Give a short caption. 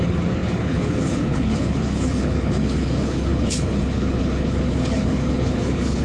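Interior sound of a LiAZ-5292.67 city bus running on compressed natural gas: engine and running gear running steadily as it drives.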